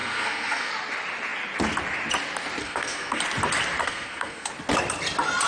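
Table tennis rally: the plastic ball clicks off the rackets and the table in quick succession, about three hits a second, starting about one and a half seconds in.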